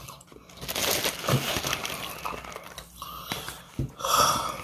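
Crinkling and rustling of a foil-lined fast-food wrapper being handled, with scattered small crackles and a louder rustle a little past four seconds in.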